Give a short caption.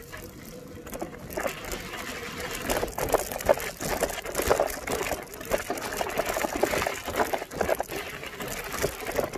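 Bicycle riding over a wet dirt trail and loose gravel: the tyres crunch and the bike rattles over bumps and stones, with a faint steady hum underneath.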